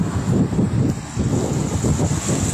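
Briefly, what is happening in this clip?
Road traffic passing, heard under loud wind buffeting the microphone.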